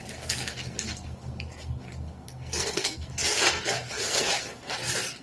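Thin plastic clothing bag crinkling and rustling as it is handled and pulled open, in irregular bursts that are loudest in the second half.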